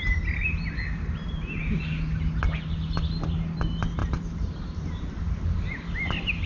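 Birds singing, short chirping phrases throughout, over a steady low rumble, with a few scattered sharp clicks.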